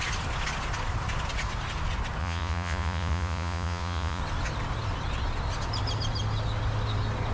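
A huge flock of birds calling overhead: a dense din of short chattering calls and clicks, with a brief run of quick high notes about five and a half seconds in. A steady low rumble sits beneath it and grows heavier from about five and a half seconds in.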